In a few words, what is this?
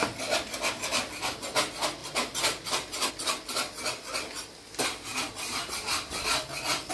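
scraping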